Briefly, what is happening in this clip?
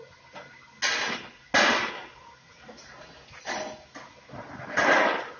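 Case erector and side-loading case packer cycling: about five short bursts of hissing noise at uneven intervals, with clacks and knocks in between.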